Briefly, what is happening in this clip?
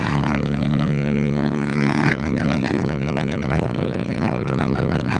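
Competition car audio system playing loud bass, heard from outside the car: four Fi 15-inch subwoofers in a fourth-order bandpass enclosure, driven by four Banda Viking 7000 amplifiers.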